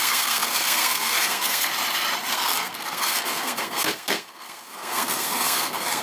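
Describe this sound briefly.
Diwali fireworks going off.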